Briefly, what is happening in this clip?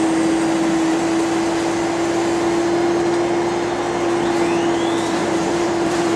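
Wright StreetLite single-deck bus's diesel engine and driveline heard from inside the passenger saloon while driving, over road noise.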